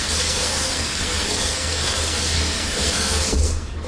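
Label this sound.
water tap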